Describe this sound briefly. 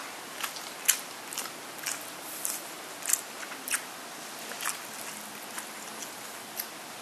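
Crispy batter of a fried chicken chop crackling in sharp, irregular crunches as it is pulled apart by hand.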